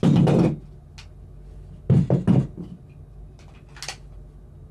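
Handling of polymer-framed FMK 9C1 pistols: a clatter of knocks as one pistol is set down on the table, a second burst of knocks about two seconds in, and a single sharp click about four seconds in.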